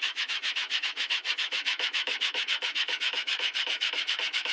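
Balled-up aluminium foil scrubbed hard over a baking soda and hydrogen peroxide paste on a stained metal cookie sheet, in quick, even back-and-forth scraping strokes, several a second, to lift baked-on grime.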